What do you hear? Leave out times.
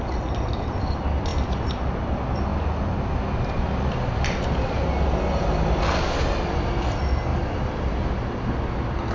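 A hammer striking a porcelain sink, knocking and chipping pieces off the ceramic.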